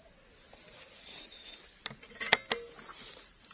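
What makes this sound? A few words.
bird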